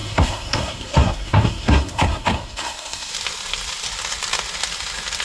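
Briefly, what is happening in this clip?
Food frying and sizzling steadily.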